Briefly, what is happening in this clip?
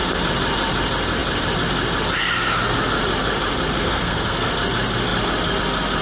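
Car running slowly along the road, heard from inside the cabin: a steady engine hum and road noise.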